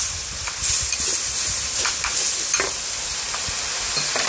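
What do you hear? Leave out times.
Pad thai noodles sizzling in a hot wok, with a metal spatula repeatedly scraping and clacking against the wok as they are stir-fried.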